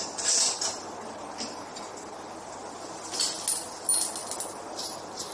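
Small metal parts of a lawn mower's handle fittings clicking and clinking together as they are handled and fitted: a quick cluster of sharp clinks at the start, then a few more, some briefly ringing, about three and a half to five seconds in.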